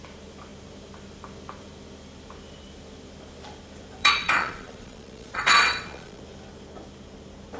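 Two sharp, ringing clinks of kitchenware, about a second and a half apart, with a few faint light taps before them, as spice powders are tipped from a small bowl into a pan of frying onions.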